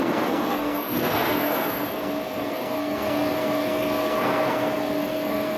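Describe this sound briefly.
Sawmill log conveyors and canter-line machinery running: a steady mechanical din with a pulsing hum as chain conveyors carry round logs.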